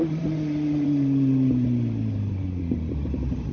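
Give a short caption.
Kawasaki inline-four sport motorcycle engine heard from the saddle, revved up and let back down again and again.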